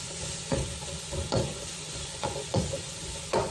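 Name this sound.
stirring pan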